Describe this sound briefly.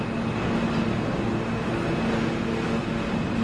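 R160 subway train departing, its cars running past on the rails with a loud, steady noise and a steady hum running through it.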